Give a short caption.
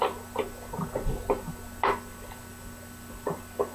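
Yellow plastic exercise wheel and its attachment clicking, knocking and rattling against the wire bars of a gerbil cage as it is fitted in place, with irregular small taps and a few louder knocks.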